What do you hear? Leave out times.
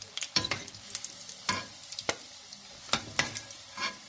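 Breaded potato balls deep-frying in hot oil: a steady sizzle with frequent sharp crackles. A metal spoon knocks in the pan as the browned balls are lifted out.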